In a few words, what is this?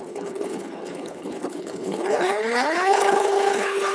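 motorcycle engine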